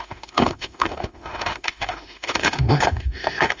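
A stiff clear plastic blister tray clicking and crackling in a few short, sharp snaps as hands tug at a folding knife held tight in it.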